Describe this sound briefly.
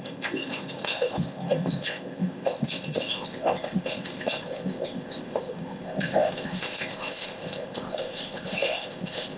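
Close-up eating by hand: chewing with irregular clicks and crackles, and fingers scraping food across a stainless steel plate.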